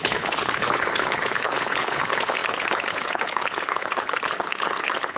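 Audience applauding, many hands clapping at once; the applause starts suddenly and holds steady.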